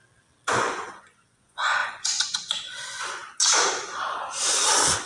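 Slurping vermicelli noodles: three noisy, breathy slurps, the last and longest starting about halfway through, with a few sharp clicks in between.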